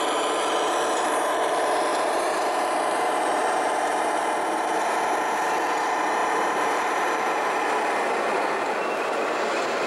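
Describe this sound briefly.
Radio-controlled scale model trucks running, a steady mechanical rumble with a wavering engine-like tone.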